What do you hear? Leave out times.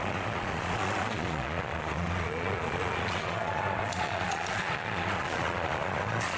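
Ice hockey game in play: a steady rush of rink noise over a low hum.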